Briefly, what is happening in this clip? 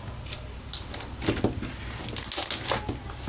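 Hands stretching and kneading a mixed batch of slimes with foam cubes in it: irregular sticky crackles and squelches.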